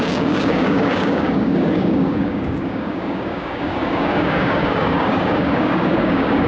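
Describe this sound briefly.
Avro Vulcan XH558's four Rolls-Royce Olympus turbojets at high power in a flypast.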